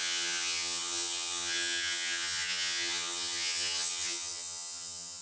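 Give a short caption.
Motorized dental power float with a spinning disc grinding down a horse's incisors.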